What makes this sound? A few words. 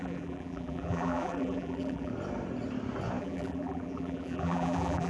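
chainsaw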